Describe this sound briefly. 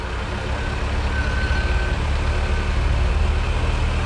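Off-road 4x4's engine running under load, its revs rising and falling.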